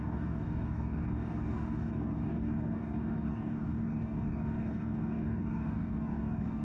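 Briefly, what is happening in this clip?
Steady engine hum and road noise heard inside the cabin of a moving vehicle.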